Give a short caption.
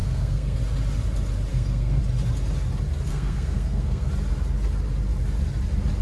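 Twin Yamaha 250 hp outboard engines running at low power as a steady low rumble, heard from inside the boat's cabin, while the joystick spins the boat in its own circle.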